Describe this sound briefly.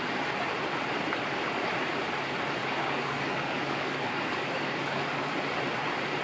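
Running water of a small aviary stream, a steady even rush with no change throughout, and a faint low hum under it for much of the time.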